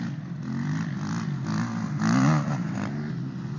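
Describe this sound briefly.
Four-stroke motocross bikes (Honda CRF450R and Kawasaki KX250Fs) revving in turn, engine pitch climbing and dropping with the throttle.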